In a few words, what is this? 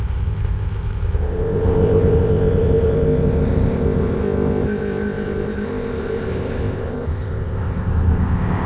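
car engine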